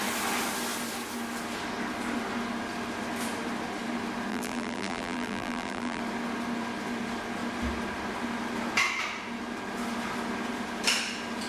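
Steady machine hum with a constant low tone, such as pool pump machinery, under a hiss that fades out about a second in. Two sharp knocks sound about nine and eleven seconds in.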